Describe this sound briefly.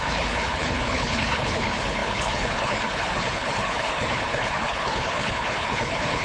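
Steady running noise of a passenger train heard from inside a coach: wheels on the rails and the coach's own rattle, even and unbroken throughout.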